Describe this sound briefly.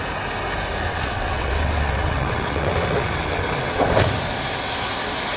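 Steam locomotive C58 239 being turned on a station turntable: a steady mechanical hum with a low rumble.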